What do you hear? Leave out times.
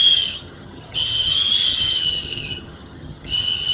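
A fledgling oriental magpie-robin calls over and over.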